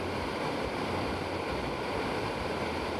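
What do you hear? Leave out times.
Steady rush of water from a FlowRider Flow Barrel surf machine: a pumped sheet of water racing up the curved ramp and curling over into a standing barrel wave.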